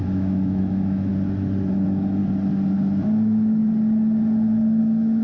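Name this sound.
boat engine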